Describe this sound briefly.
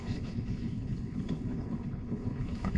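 Wind rumbling on the microphone over water lapping against a small boat.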